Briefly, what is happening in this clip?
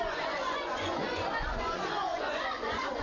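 Many schoolchildren talking at once in a crowded classroom: a steady hubbub of overlapping voices.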